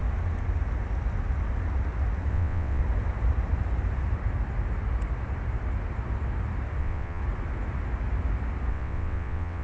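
Low, steady rumble of a Boeing 737-800's CFM56-7B jet engines heard after takeoff, as the airliner climbs out.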